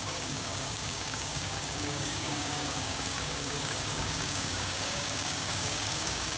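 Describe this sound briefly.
Hot oil sizzling and crackling around flour-coated chicken drumsticks deep-frying in a pan, a steady rain-like hiss with small pops. It grows slowly louder as more pieces are laid into the oil.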